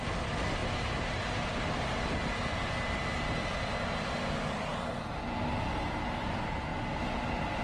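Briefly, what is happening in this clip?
Case IH 8250 combines running while harvesting wheat.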